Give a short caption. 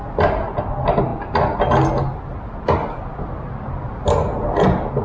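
Irregular metal clinks and knocks, about eight in all, of a crescent wrench working a small metal bracket clamped in a bench vise as the bracket is bent a little further.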